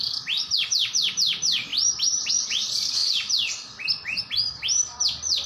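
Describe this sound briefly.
Canary singing: long runs of rapid trilled and repeated chirping notes, broken by a few short pauses.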